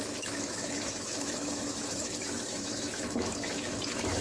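Chicken and masala sizzling as they fry in a pot on a gas stove, a steady hiss with a few light clicks of the spoon.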